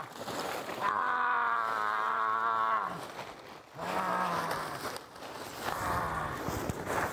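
A man wailing in long drawn-out cries, each held on one pitch and then dropping away, three times over.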